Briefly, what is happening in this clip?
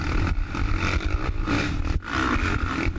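Race quad (ATV) engine running hard on a rough dirt trail, heard from the machine's own mounted camera, its level dipping sharply several times.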